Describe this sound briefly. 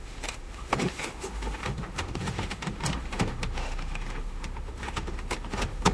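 Irregular plastic clicks and knocks from a BMW 135i's centre-stack climate and radio control panel being plugged in and pushed back into the dashboard.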